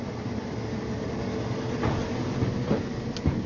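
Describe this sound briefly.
A 1969 Berlin tram running past close by: a steady rumble of wheels on rails with a constant hum and a few sharp clicks.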